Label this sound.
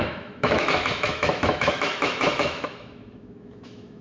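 spoon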